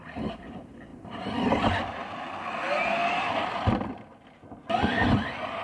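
Radio-controlled monster truck's motor revving in rising and falling whines, with tyres scrabbling on dirt and two hard knocks around three and a half and four and a half seconds in as the truck lands from jumps. The sound cuts off suddenly near the end.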